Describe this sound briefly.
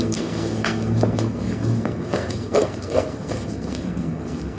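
Plastic mixing cups and a wooden stir stick clicking, tapping and scraping as epoxy resin and white tint are handled and mixed.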